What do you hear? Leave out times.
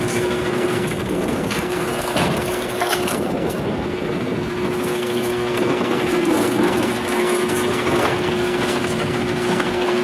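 Front-loader garbage truck idling with a steady pitched hum, while plastic trash cans are knocked and emptied into a steel commercial bin: irregular bangs and clatter.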